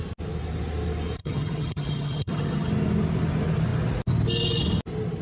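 Steady low rumble of street traffic, chopped by abrupt cuts about every second. A little past four seconds in, a louder sound with a steady high tone sits over it for about half a second.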